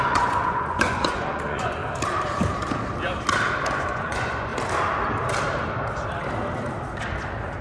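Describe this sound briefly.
Pickleball paddles striking the ball and the ball bouncing on the court, a run of sharp, irregularly spaced hits, over a background of people's voices.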